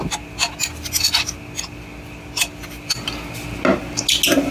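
Steel wrench, double nuts and stud clicking and scraping as a seized stud is unscrewed from a cylinder head. Scattered metallic ticks give way to a quick run of clinks near the end, as the loosened stud is spun out by hand.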